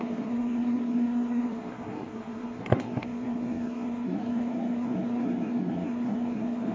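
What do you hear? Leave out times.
A steady mechanical hum, like a fan or household appliance running.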